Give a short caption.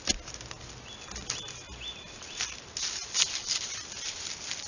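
Woodland at night heard through a trail camera's microphone: scattered clicks and crackles over a steady hiss.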